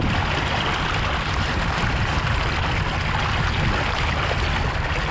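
Water rushing and trickling steadily along a sailboat's hull under sail, with wind rumbling on the microphone.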